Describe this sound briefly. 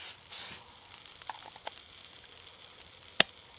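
Rib steak sizzling steadily on a hot grill plate over wood coals in a folding camp stove, with scattered sharp pops.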